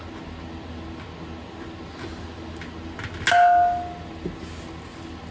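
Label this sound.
dent puller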